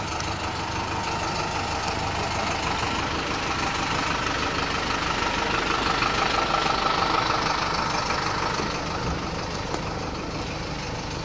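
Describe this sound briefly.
Bus engine running with a steady low drone.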